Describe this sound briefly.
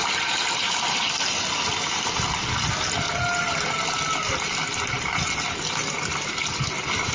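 Water poured steadily from a bucket into a plastic-bottle funnel, running down a PVC pipe into a plastic barrel with a continuous gushing pour.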